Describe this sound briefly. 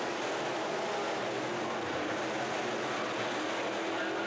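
IMCA Sport Modified dirt-track race cars' V8 engines running hard at racing speed, several cars together making a loud, continuous drone whose pitch wavers as they lap.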